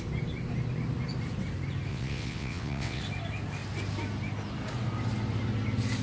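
A puppy's paws scraping in loose soil as it digs, a few short scrapes over a steady low outdoor hum, with a small high chirp repeating about four times a second throughout.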